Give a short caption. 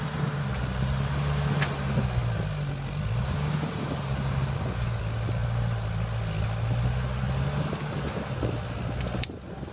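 Small crawler bulldozer's diesel engine running steadily under load.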